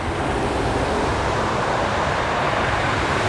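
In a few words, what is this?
siren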